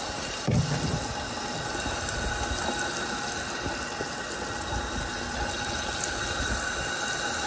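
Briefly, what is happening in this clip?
Cooking oil dripping and trickling from a deep-fried turkey in a perforated steel fryer basket into an aluminium foil pan.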